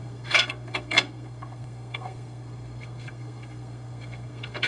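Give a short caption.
Light metallic clicks and clinks of the reverse idler gear and its shaft being fitted into a Borg-Warner T90 transmission case.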